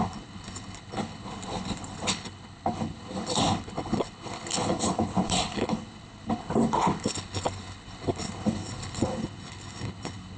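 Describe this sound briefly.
Carbon-fibre shooting-stick poles being handled and fitted together: scattered clicks and knocks from the sections and their joints, with stretches of rubbing and scraping, and the poles now and then tapping on a wooden tabletop.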